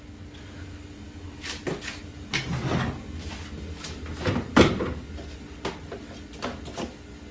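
Irregular knocks and clatter from laundry being handled at a washing machine, with the sharpest knock about four and a half seconds in.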